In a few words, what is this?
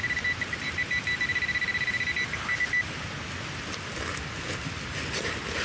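metal detector pinpointer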